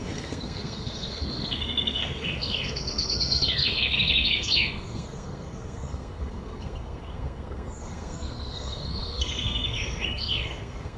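A songbird singing: a long phrase of rapid repeated high notes that grows louder and stops abruptly about four and a half seconds in, then a shorter phrase near the end, over steady low background noise.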